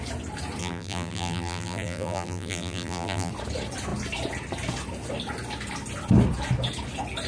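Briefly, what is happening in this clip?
A stick stirring a thick mix of white paint and baking soda in a small glass jar: soft scraping and faint ticks against the glass over a steady hiss.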